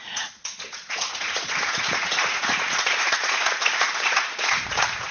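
Audience applauding: many hands clapping together, swelling about a second in, holding steady, then thinning out near the end.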